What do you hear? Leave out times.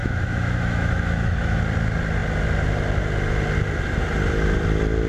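BMW R1200R LC's liquid-cooled boxer twin engine under way.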